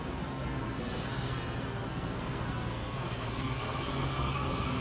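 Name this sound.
subway train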